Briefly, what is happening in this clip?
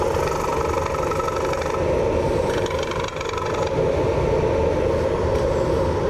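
Wood lathe running with a carbide-tipped Easy Finisher cutting into the inside of a spinning wooden bowl, a steady scraping and shaving of wood over the lathe's motor hum. The higher hiss of the cut thins out briefly a few times as the tool eases off.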